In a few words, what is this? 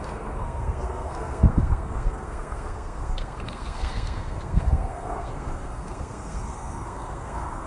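ambient rumble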